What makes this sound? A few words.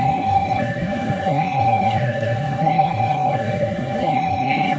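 crossing alarm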